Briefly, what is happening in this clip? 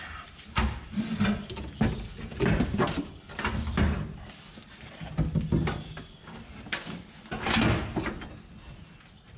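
Cordless drill running in several short bursts while the air cleaner is being unbolted from the truck engine, with knocks and clanks of metal parts in between.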